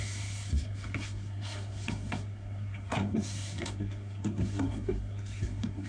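Steady low electrical hum from the running Panasonic NV-VP31 DVD/VHS combo and TV, with scattered light clicks and taps, the loudest about half a second in and twice around three seconds in.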